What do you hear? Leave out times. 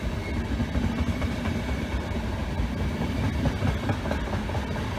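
Passenger coaches of an InterCity train rolling past at speed, a steady rumble of wheels on the rails.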